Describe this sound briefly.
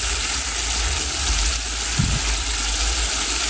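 Chopped potatoes, cabbage, carrot and zucchini stewing in an uncovered frying pan over a raised flame, giving a steady sizzling hiss with a low rumble underneath.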